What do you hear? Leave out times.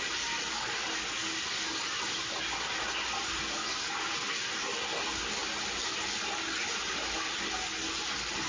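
Water running steadily, with a few soft knocks and splashes.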